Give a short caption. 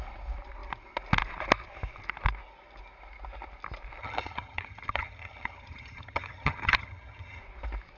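Skateboard rolling through a concrete bowl: wheels running on the concrete with irregular sharp clacks as they cross joints and cracks, over a steady low rumble of wind on the microphone.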